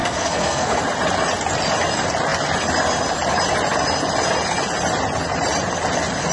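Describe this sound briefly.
Many horses' hooves clip-clopping on a paved road, together with the rolling rumble of horse-drawn gun carriage wheels.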